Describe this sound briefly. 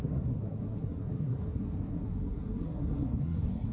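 Cabin noise of a 2022 Toyota Avanza 1.3 CVT on the move: a steady low rumble of tyres and engine.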